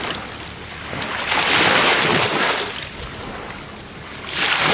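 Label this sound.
ocean waves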